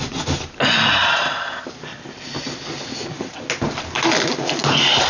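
Cardboard shipping box being worked open by hand: a rasping, tearing stretch about half a second in, then a couple of sharp knocks and more scraping near the end.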